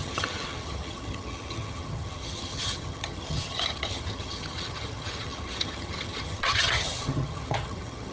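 Light clicks, taps and crinkles of hands handling a highlighter compact and its plastic film, with a sharper click about two-thirds of the way through and a few soft knocks after it.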